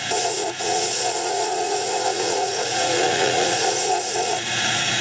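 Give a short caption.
Wood lathe running steadily, spinning a wooden dart barrel, with hands sanding the spinning wood: a constant motor hum and whine under a high hiss.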